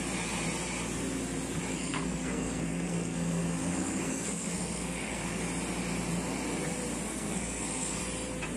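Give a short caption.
SANY SY215C hydraulic excavator's diesel engine running steadily under working load, its tone shifting as the hydraulics move the boom and bucket to dig and lift wet mud.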